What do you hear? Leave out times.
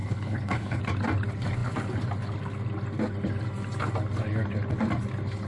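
Sempa automatic orange juicer running and squeezing oranges: a steady motor hum with irregular clacks and knocks, several in quick succession late on.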